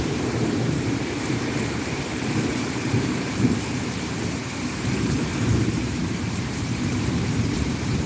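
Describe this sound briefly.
Heavy rain pouring down in a steady hiss, with low rumbles of thunder.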